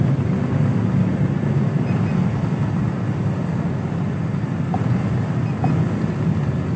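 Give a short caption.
A steady low rumble, with a thin faint high whine above it.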